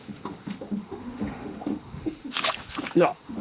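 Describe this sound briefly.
Scattered knocks and clicks of rod, reel and hull as a hooked barramundi is fought beside a small boat.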